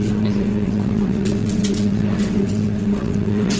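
Plastic seasoning shaker bottle shaken over raw ground meat: a few faint, irregular rattles and taps of rub granules, with a louder one near the end, over a steady low hum.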